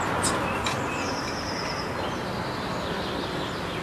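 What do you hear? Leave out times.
Small songbirds calling, with about three short, high-pitched rapid trills, over a steady hum of city background noise.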